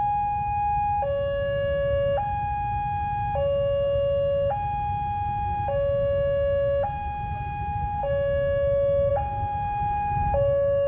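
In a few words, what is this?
crossing alarm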